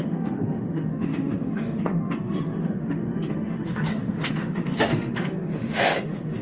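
Eating by hand: fingers working rice on a plate and chewing, with a few soft clicks and a short rustling burst about five and a half seconds in, over a steady low hum.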